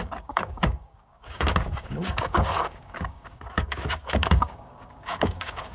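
A chicken scuffling in a cardboard box: claws scratching and wings brushing against the cardboard in an irregular run of sharp knocks and rustles, densest about one and a half to two and a half seconds in.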